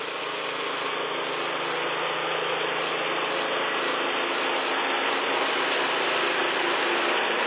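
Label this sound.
lawn mower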